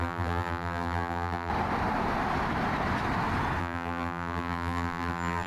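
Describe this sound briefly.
Road traffic noise: passing cars' tyre and engine noise swelling and fading.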